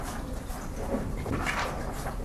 Punnetts Town, UK - Lizzie and Betty (cows) eating from bucket
Early morning feed for two cows (Lizzie and Betty) in farm building bottom yard. Concentrating on the mother Lizzie with Betty eating from another bowl. Good squeaks from tongue trying to get the very last food! Tascam DR-05 internal microphones.